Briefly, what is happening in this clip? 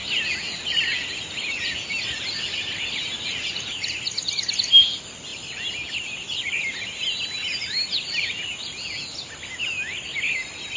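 Dense chorus of many songbirds singing at once, quick overlapping chirps and trills, over a steady high-pitched hiss. A few louder single calls stand out above the chorus.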